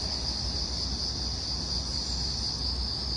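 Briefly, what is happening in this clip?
Insects chirring in a steady, high-pitched drone.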